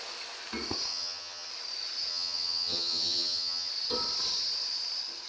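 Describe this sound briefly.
Raw chicken pieces sizzling in hot oil with fried onions and spices in a metal cooking pot, stirred with a wooden spoon that knocks and scrapes against the pot now and then.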